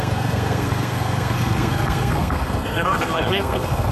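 Motorcycle riding at a steady speed, a low steady rumble of engine and road.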